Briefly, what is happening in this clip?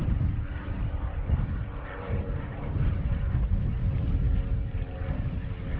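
An aeroplane flying overhead, its engine a steady drone made of several held tones. Heavy wind buffeting on the microphone runs underneath it.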